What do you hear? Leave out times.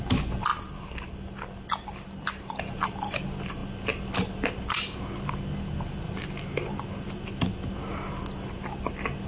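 Close-up mouth sounds of a person biting and chewing fried chicken eaten by hand: irregular crunchy bites, smacks and clicks all through, over a faint steady hum.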